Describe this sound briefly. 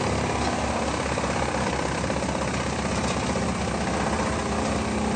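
Wood chipper running steadily while it draws in and chips a small birch tree, branches and leafy twigs fed through the infeed.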